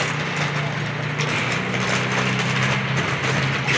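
Thick clear plastic vacuum storage bag packed with clothes crinkling and rustling with many small crackles as it is pressed down and its edge pinched closed by hand, with a steady low hum underneath.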